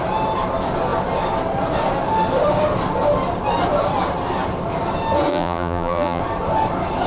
on the train to Mascot Station - junction of compartment